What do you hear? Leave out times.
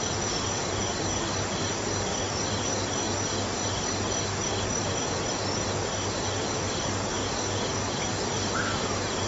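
Night insects, crickets, chirping without pause.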